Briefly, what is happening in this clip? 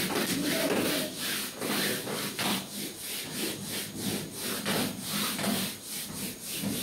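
Whiteboard duster rubbing across a whiteboard in a faint series of repeated wiping strokes as the board is erased.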